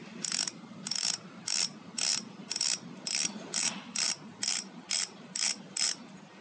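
KOOZER MF480 rear hub's DT-style ratchet freehub spun backward by hand in short twists, giving about a dozen quick buzzes of freewheel clicking, roughly two a second. The buzzes stop about a second before the end.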